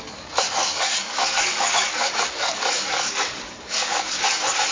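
Rubbing and scraping noise from the foam Multiplex EasyStar model plane being shaken and handled. It starts about half a second in and breaks off briefly near four seconds before starting again.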